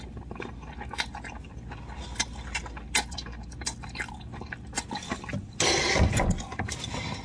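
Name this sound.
eating noodles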